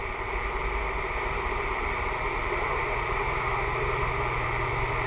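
Texas Ranger SSB CB radio receiving channel 6 during skip conditions, giving a steady hiss of static with a low hum underneath, between transmissions.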